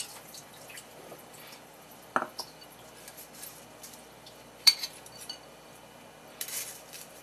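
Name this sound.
dishes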